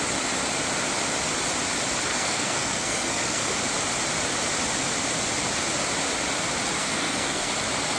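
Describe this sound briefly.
Water running and splashing down the rocks beneath an ice fall, a steady rush with no breaks.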